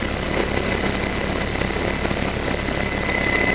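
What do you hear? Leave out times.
Army MedEvac helicopter's engines and rotor running steadily, heard from inside the cabin while it sits on the ground.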